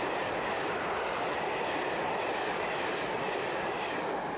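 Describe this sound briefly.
Diesel locomotive hauling passenger coaches approaching and passing through a station.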